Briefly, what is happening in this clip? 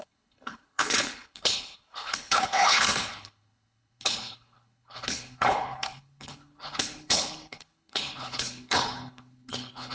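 A fingerboard handled on a stone countertop: a run of sharp clacks and short scrapes.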